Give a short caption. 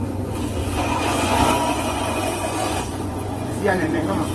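Butcher's band saw running with a steady hum, its blade cutting through a piece of cow carcass fed by hand.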